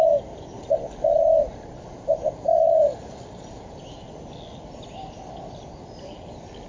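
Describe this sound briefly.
Spotted dove cooing.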